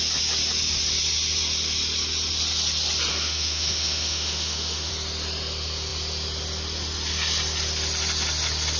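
Water jetting from a washdown gun against a brick wall, a steady hiss, over the steady low hum of the Predator 1-inch water pump's gas engine. The hiss grows louder for a moment near the end as the stream swings down onto the ground.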